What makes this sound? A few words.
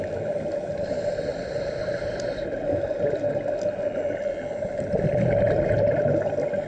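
scuba bubbles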